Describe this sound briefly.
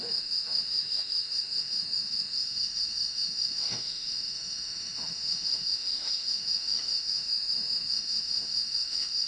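Crickets chirping at night in a steady, high-pitched chorus that pulses rapidly and evenly.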